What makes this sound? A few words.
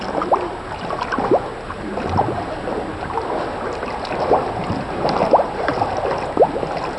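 water splashing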